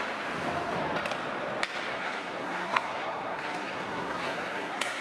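Ice hockey play: skates scraping the ice over a steady rink hum, broken by a few sharp cracks of sticks and puck, the loudest about two seconds in.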